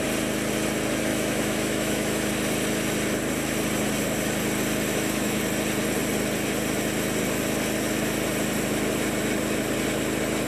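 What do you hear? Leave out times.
Woodland Mills HM126 portable bandsaw mill running, its gas engine pulling under load while the band blade cuts through a black walnut round.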